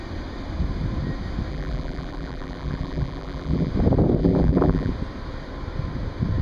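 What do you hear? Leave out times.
Wind buffeting the camera's microphone on an open ship deck.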